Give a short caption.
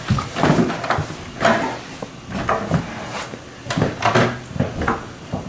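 A run of knocks and thumps from handling a wooden door.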